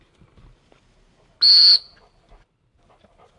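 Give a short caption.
A single short, shrill blast on a dog training whistle.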